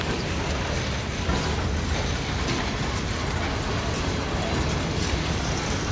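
Freight train cars rolling past on the rails: a steady rumble of steel wheels on track.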